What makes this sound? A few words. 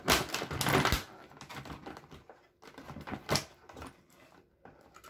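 plastic packaging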